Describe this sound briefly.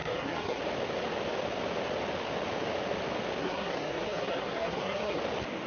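Steady rush of airflow and engine noise aboard a KC-130J Hercules in flight with its rear cargo ramp open.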